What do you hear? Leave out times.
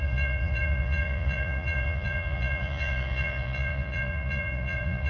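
Tasrail diesel locomotives 2051, TR15 and TR17 running as they roll downgrade with a freight train: a steady low engine rumble with a constant high whine over it.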